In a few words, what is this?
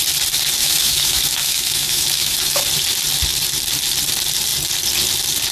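frying garlic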